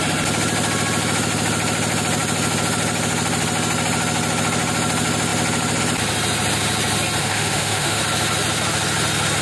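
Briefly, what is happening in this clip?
Log band sawmill running, its band-saw blade cutting lengthwise through a log.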